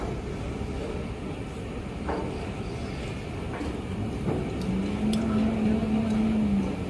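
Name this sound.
wind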